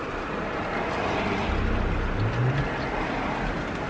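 Steady vehicle rumble heard from inside a car, swelling about halfway through.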